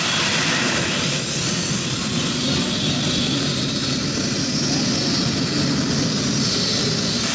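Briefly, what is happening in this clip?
Multi-engine modified pulling tractor running flat out under load while it pulls the sled.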